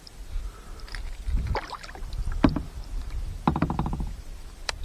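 Kayak being paddled and turned: knocks against the plastic hull over a low rumble, with a short buzzing tone about four seconds in.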